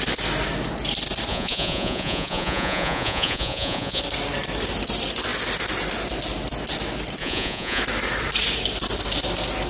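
Rainwater dripping from a leaking ceiling onto the stairs and into buckets, as many irregular drips and splats.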